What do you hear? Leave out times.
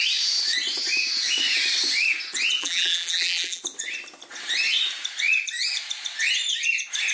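Cockatiel chick begging for food.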